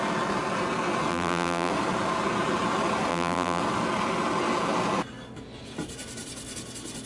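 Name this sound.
blowtorch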